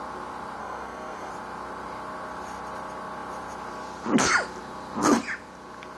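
A person coughing twice, two short loud coughs about a second apart, over a steady background hum.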